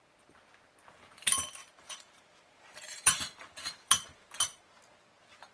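A red desk service bell struck repeatedly by a cocker spaniel puppy's paw: about six quick dings, each ringing on briefly, starting about one and a half seconds in.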